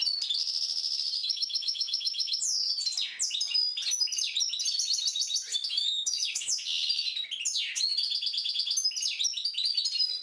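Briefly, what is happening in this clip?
European goldfinch singing: three long, high-pitched phrases of rapid trills and quick sweeping notes, separated by short pauses with a few single call notes.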